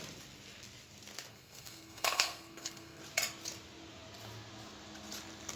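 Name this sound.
plastic and dishes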